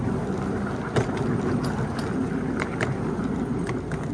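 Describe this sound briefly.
A 7¼-inch-gauge ride-on miniature train running along the track, a steady rumble from the wheels and running gear with frequent clicks and knocks.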